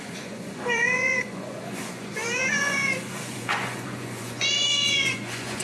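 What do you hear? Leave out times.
Cat meowing repeatedly.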